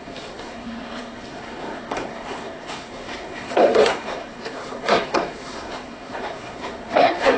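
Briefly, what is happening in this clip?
Plastic casing of a Sharp split air-conditioner's indoor unit clicking and knocking as its cover is worked loose by hand.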